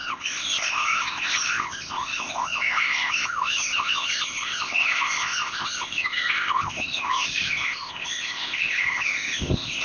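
A flock of gulls calling all at once: many high, arched calls overlapping in quick succession. A low thump comes near the end.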